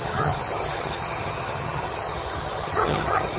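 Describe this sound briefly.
Night chorus of insects and frogs: a steady high insect trill with quick chirps above it, and short clusters of frog croaks now and then.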